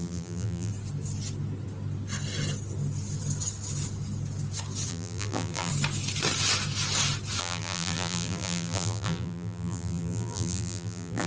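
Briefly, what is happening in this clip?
Hands crushing and crumbling chunks of baking soda: a dry, crunchy crackling that comes in several bursts with short pauses between them.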